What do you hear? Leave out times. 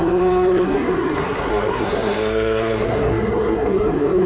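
NASCAR late model stock car's V8 engine heard from inside the cockpit at racing speed.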